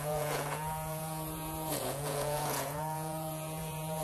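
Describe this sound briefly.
Battery-powered string trimmer running.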